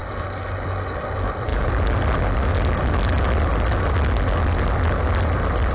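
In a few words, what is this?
wind noise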